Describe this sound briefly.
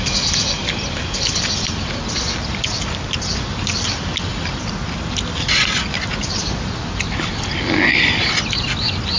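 Eating sounds: a metal spoon clicking against a metal tray, with mouth sounds of rice noodles and chili being eaten over a steady low rumble.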